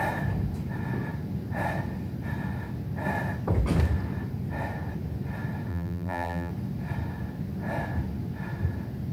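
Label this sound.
breathing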